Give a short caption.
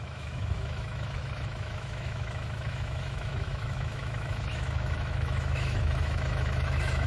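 A midibus's diesel engine running as the bus rolls slowly along the road, growing steadily louder as it draws near and passes close by.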